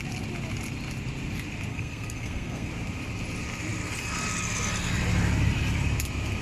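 Open-air street-stall ambience: a steady low hum, with a low rumble that swells about four to six seconds in, like a vehicle passing.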